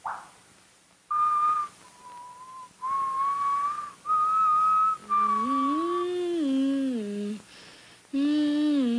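A slow whistled tune of a few held notes, joined about halfway through by a lower, buzzier tone that steps up in pitch and back down, pauses briefly, then returns on two held notes near the end.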